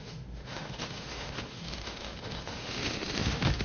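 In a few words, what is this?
plastic bag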